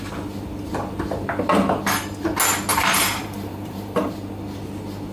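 Handfuls of chopped vegetables dropped into the stainless steel bowl of a ThermoCook TC Pro M 2.0 kitchen machine: several knocks and clatters, loudest in the middle, with a last knock about four seconds in.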